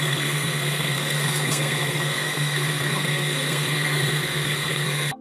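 Electric mixer motor running steadily at a constant speed as it churns cream, with a steady hum and whine. It cuts out briefly near the end and comes straight back.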